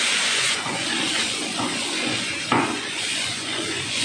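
Grated beetroot sizzling in hot ghee in a frying pan. The hiss drops about a second in, and a spatula stirs and scrapes through the shreds, with a short knock against the pan about two and a half seconds in.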